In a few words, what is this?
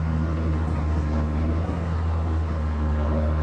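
bulldozer engine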